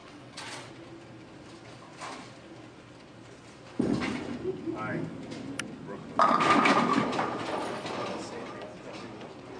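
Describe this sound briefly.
Bowling ball thudding onto the lane and rolling.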